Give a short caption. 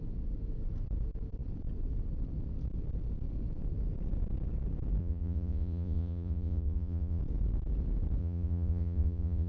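Airbus A320 passenger cabin noise through the landing.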